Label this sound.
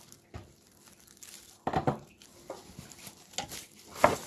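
cling film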